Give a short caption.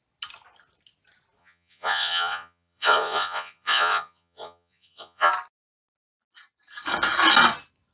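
Stainless steel cooking pot, lid and long spoon clinking and scraping in a series of separate bursts as the curry is covered, uncovered and stirred.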